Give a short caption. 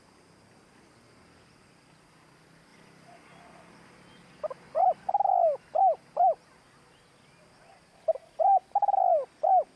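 Spotted dove cooing.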